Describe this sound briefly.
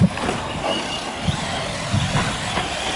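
Radio-controlled trucks racing over dirt: a faint motor whine over a steady rushing noise, with a few short thumps.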